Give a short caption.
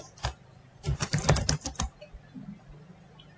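Typing on a computer keyboard: three short bursts of quick keystrokes with brief pauses between them.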